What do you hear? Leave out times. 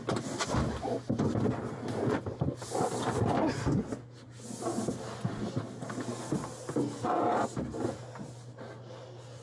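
Irregular knocks, bumps and rustling as a person shifts about on the moulded rear seat of a police patrol car, over the car's steady low hum.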